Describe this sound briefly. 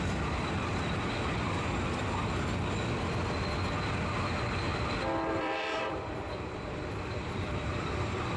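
Metro-North M8 electric multiple-unit train running on the elevated track alongside.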